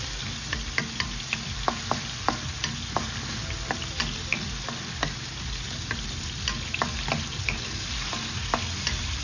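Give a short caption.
Tomatoes and onions sizzling in a hot metal wok.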